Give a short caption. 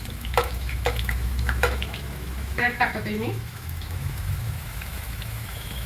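Chopped onion sizzling as it fries in hot oil in an enamel pot, while a steel ladle stirs it and clicks and scrapes against the pot.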